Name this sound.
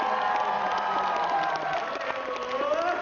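voice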